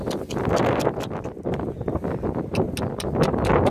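Two ponies jostling each other close by on grass: irregular knocks and scuffles over a rough rushing noise.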